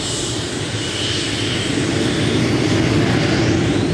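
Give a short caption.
A competition pulling tractor running at full power.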